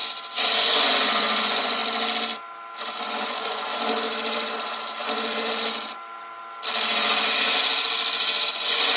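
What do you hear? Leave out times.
Nova wood lathe running with a steady motor whine.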